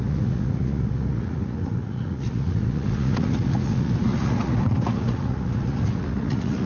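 Car running along a road, heard from inside the cabin: a low steady engine and road hum. There are a few light knocks, the loudest about four and a half seconds in.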